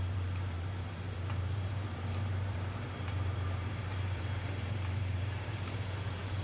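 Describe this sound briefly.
A diesel engine idling steadily with a constant low rumble and a faint, steady high whine above it.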